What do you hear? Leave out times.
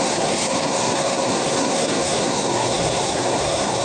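SK-5 Niva combine harvester running while it cuts wheat: a steady engine and machinery drone that grows louder as the combine comes close.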